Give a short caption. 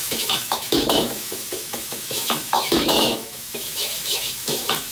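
Fried rice with egg and pickled snow vegetable sizzling in an iron wok over a high-flame gas burner.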